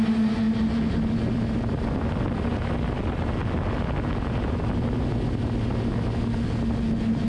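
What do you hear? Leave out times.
Traxxas Aton quadcopter's motors and propellers buzzing in flight: a steady hum that rises and falls a little in pitch several times as the drone manoeuvres.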